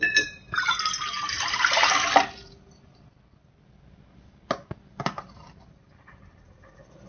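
Water poured into a container for about two seconds, then two short knocks a little later.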